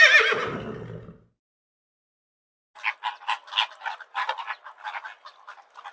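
A horse whinnying once: a high, quavering call that falls in pitch over about a second and a half. About halfway through, a fast, irregular string of short animal calls starts and keeps going.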